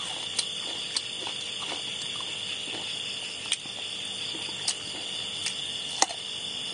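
Steady high chirring of night insects. Over it come scattered short clicks and a few soft smacks from eating with the fingers out of a bowl, more of them near the end.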